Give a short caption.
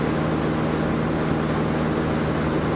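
Cabin noise of a Grumman American AA-1 Yankee in flight: its Lycoming four-cylinder engine and propeller running steadily, heard from inside the cockpit.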